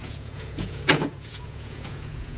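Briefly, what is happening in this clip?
Metal wrench clinking and knocking against the brake line fittings of a master brake cylinder while a line nut is worked loose, in irregular taps and clicks, some in quick clusters, over a steady low hum.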